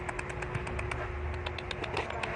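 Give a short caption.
Shih Tzu's claws clicking on a tiled floor.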